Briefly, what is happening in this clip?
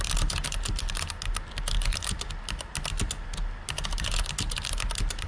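Continuous fast typing on a white low-profile chiclet computer keyboard: a dense stream of key clicks, broken by a few short pauses.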